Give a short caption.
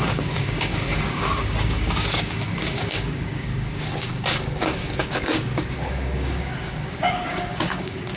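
Scattered crackles and sharp clicks of cardboard and plastic being torn and moved about by a beagle chewing up a box, over a low, uneven rumble.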